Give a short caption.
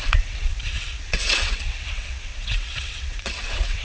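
Wind buffeting the microphone as a steady low rumble.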